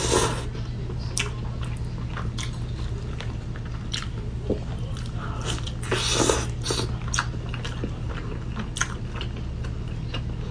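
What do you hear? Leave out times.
Close-miked biting and chewing of KFC fried chicken: crunches of the breaded coating and wet mouth sounds.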